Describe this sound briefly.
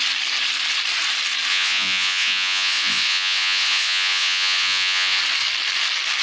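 Sliced onions, tomatoes, green peppers and red chilies sizzling steadily as they sauté in hot oil in a pan, softening. Irregular soft knocks come from a silicone spatula stirring them against the pan.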